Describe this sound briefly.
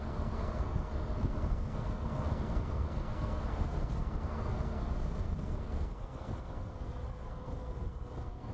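BMW R1200 GSA boxer-twin engine running steadily at freeway speed under heavy low wind rumble on the microphone.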